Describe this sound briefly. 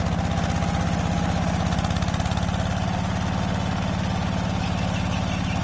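Two-wheel hand tractor's single-cylinder engine running steadily under load as it drives steel cage mud wheels through a flooded rice paddy.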